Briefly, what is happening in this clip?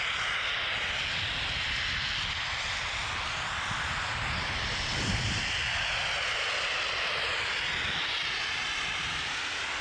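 Snowmaking guns running with a steady jet-like roar and hiss. The sound sweeps slowly as the skier moves past them.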